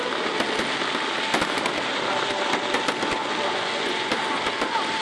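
Aerial fireworks bursting in quick succession: a continuous crackle and hiss of shells, with sharp pops at irregular intervals.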